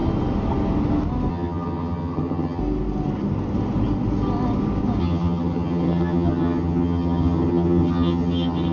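Low, steady engine and road rumble inside a car cabin moving through city traffic, with short horn toots from the traffic outside.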